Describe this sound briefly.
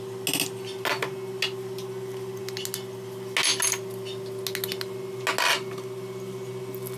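Dry cake mix poured into a stainless steel bowl.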